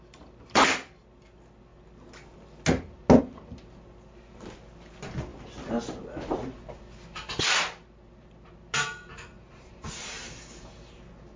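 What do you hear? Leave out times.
Bostitch pneumatic stapler firing staples into wooden beehive frame joints: a dozen or so sharp shots at irregular intervals, with softer knocks of the frame being handled between them. The air supply to the stapler is giving trouble.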